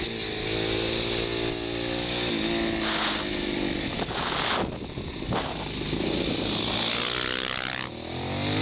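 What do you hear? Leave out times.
Supermoto motorcycle engine heard from on board, its revs rising and dropping again and again through a lap.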